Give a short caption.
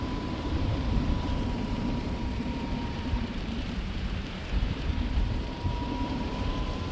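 Wind buffeting the microphone in paraglider flight.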